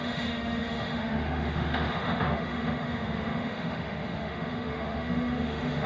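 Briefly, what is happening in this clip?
JCB tracked excavator's diesel engine running steadily as the machine digs and swings, a low drone with a few sharp knocks.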